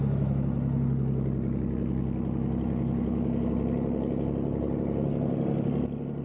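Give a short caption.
Pickup truck engine running steadily as the truck drives, a low even drone heard from the truck bed.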